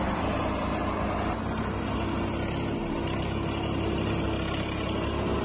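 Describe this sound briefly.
Diesel farm tractor engines running steadily under load while hauling a heavily loaded sugarcane trolley.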